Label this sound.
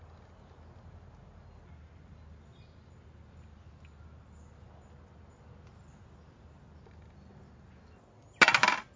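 outdoor ambience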